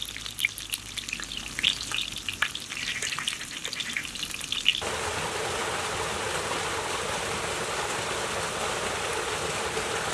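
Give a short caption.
Rounds of squash frying in oil in a wide metal pan over a wood fire: sizzling with frequent sharp pops.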